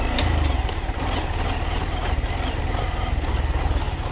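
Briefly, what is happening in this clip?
Small motorcycle engine running steadily on the move, with heavy low wind rumble on the microphone and a few scattered knocks.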